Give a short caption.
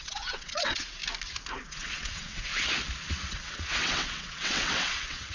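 Snow crunching underfoot.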